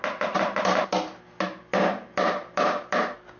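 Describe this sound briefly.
A steady electrical hum with faint handling of glue and wood.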